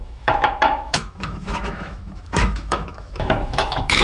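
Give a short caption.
Hand tools clicking, knocking and scraping on metal as a bolt is undone from a motorcycle's rear fender: a T-handle Allen key holds the bolt head while a socket on a T-bar turns the nut.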